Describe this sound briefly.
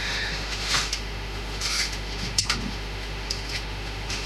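Small model-kit parts being handled on a workbench: a few short rustles, clicks and scrapes, over a steady low mains hum.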